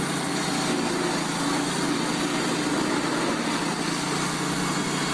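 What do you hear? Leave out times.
Vermeer SC252 stump grinder running steadily at working speed, its carbide-toothed cutter wheel grinding through soil and roots.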